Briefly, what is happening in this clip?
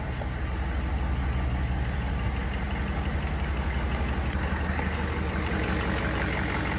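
GM 6.5 L turbo diesel V8 idling with its diesel clatter, now running on a replacement injection pump and a fluid damper that have smoothed the idle.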